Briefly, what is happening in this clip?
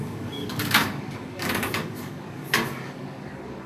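A door being handled.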